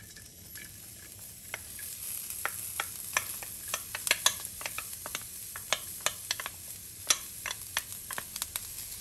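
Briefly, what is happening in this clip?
Diced onion sizzling in hot olive oil in a steel wok.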